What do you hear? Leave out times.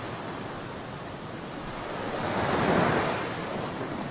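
Concrete Genie floor grinder running.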